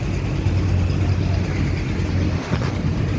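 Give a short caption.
Strong wind buffeting the microphone: a low, uneven rumble that runs on without a break.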